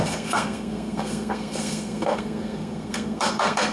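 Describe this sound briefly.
Kitchen utensils clicking and knocking against bowls and containers while spices are measured out.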